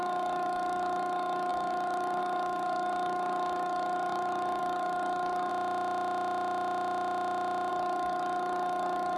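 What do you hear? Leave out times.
A steady, unchanging drone of several held tones, mid-pitched, with no change in pitch or loudness.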